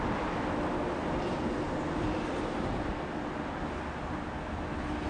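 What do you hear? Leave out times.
City road traffic: a steady wash of noise from passing cars with a low rumble underneath.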